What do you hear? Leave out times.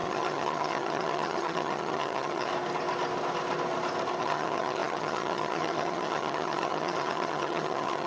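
Vertical milling machine running steadily with its spindle turning, a constant motor whine with several held pitches that does not change.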